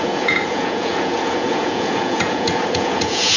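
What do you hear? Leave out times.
Light hammer taps on a hot wrought-iron knife guard at the anvil over a steady low rush.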